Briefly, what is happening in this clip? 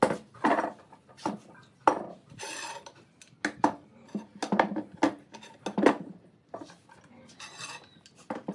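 Wooden pine boards knocking and clattering against each other and on a wooden workbench as they are handled and stacked, many sharp irregular clacks.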